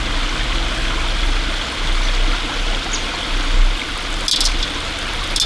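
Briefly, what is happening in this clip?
Small forest stream running steadily.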